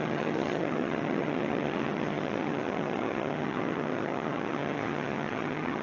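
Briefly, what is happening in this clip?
Sea surf breaking and washing up a sand beach, mixed with shallow river water running out over the sand into the sea: a continuous rushing wash.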